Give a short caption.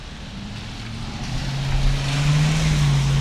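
Street traffic on wet pavement: cars passing with tyre hiss on the wet road.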